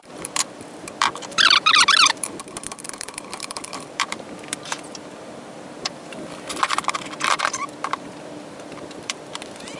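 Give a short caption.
Irregular metallic clinks, clicks and clatter of hand tools and loose engine parts as a Briggs & Stratton horizontal-shaft engine is taken apart for a valve job.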